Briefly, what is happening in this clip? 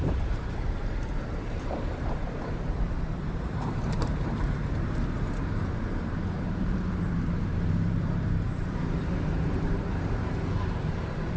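Road traffic heard from a bicycle riding among cars, with wind rumble on the microphone and scattered clicks.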